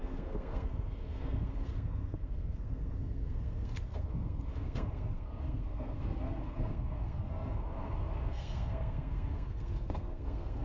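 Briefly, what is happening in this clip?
Wind buffeting the microphone as a mountain bike is ridden along asphalt, with the hum of its tyres on the tarmac rising slightly in pitch.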